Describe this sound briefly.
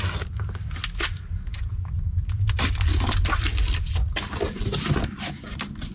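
Cardboard shipping box being torn open by hand: packing tape ripped off and flaps pulled back, with irregular tearing, crinkling and scraping of cardboard and scattered sharp knocks, over a low rumble.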